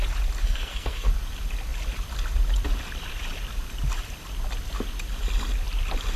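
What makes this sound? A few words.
kayak paddling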